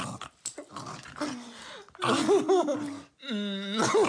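Small terrier growling and snarling in several short bursts as it goes for a hand waved in its face, with a longer held growl near the end.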